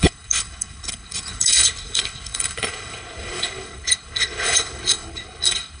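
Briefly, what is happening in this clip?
Small steel parts handled at a drill press: scattered light clicks and taps of metal on metal.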